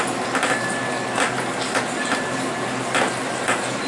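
A string of light, sharp ticks and clicks at uneven intervals, about eight in all, over a faint quiet room hiss.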